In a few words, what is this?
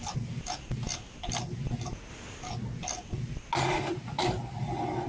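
clicks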